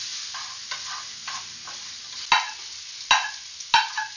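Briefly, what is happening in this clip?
Noodles and vegetables sizzling in a frying pan as they are stir-fried.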